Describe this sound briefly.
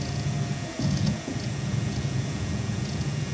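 Delta 3D printer's stepper motors humming and whining as the print head moves through a layer. The pitch shifts with each change of move.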